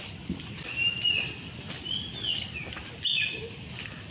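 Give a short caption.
Wild birds calling.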